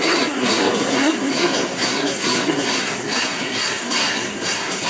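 Canadian National 2-6-0 steam locomotive #89 under way, running tender-first, its exhaust chuffing in a steady rhythm of about two beats a second.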